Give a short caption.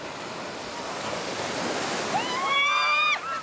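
Surf washing on the beach.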